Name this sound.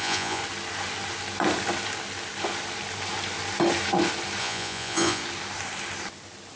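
stirring spoon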